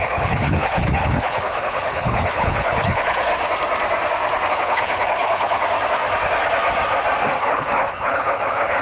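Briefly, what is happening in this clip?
Battery-powered LGB G-scale Mogul model steam locomotive running along the track with a steady running sound.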